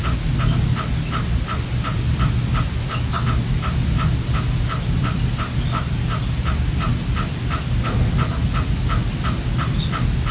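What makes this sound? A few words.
night animal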